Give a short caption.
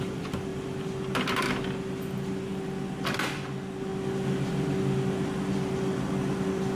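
BKN-S82 soft ice cream machine running with a steady hum from its compressors and beater motors while it dispenses soft-serve.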